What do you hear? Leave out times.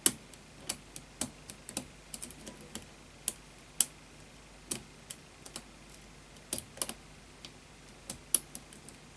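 Lock pick and tension wrench working the pins of a brass Avocet pin-tumbler padlock.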